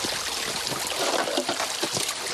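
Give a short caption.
Shallow creek water trickling over rocks, with scattered knocks and light splashes throughout.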